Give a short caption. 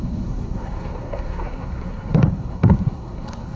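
Kayak and fishing gear being handled.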